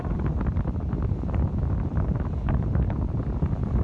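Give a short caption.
Wind buffeting the microphone out of a moving train's window, over the low rumble of the train running, with scattered sharp clicks.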